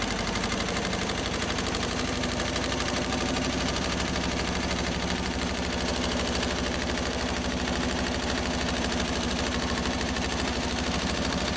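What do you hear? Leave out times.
Power hammer fitted with custom dies running continuously, striking a sheet-metal panel in a rapid, even stream of blows to form a bead line, with a steady hum from the machine underneath.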